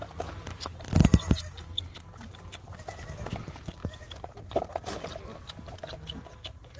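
A goat kid sucking milk from a bottle nipple: a run of short wet smacking clicks, with a loud bump about half a second in.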